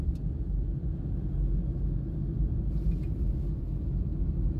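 Steady low rumble of a vehicle driving along a city road, heard from on board, with no change in pitch or loudness.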